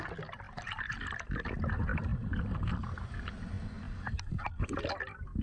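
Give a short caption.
Underwater noise of a diver swimming with long fins: water rushing and gurgling past the camera housing over a constant low rumble, coming in irregular surges.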